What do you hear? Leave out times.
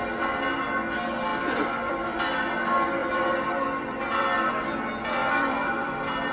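Church bells ringing in a continuous peal, many ringing tones sounding over one another without a pause.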